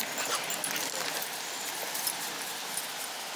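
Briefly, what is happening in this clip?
Dogs moving about on a gravel path: scattered crunches and clicks of feet on the stones.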